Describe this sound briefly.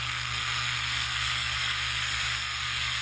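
Beechcraft Debonair's single piston engine and propeller droning steadily in flight, mixed with loud wind rush over a camera mounted under the wing.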